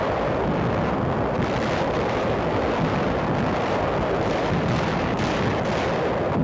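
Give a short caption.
Continuous heavy rumble of naval bombardment, gunfire and explosions merging into one dense roar.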